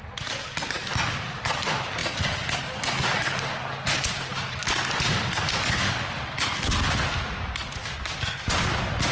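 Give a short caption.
Black-powder guns firing blanks in a ragged, continuous run of shots.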